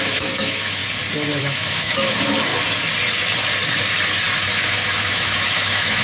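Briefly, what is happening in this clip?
Onions and spices frying in hot oil in an aluminium pot, with a steady sizzle.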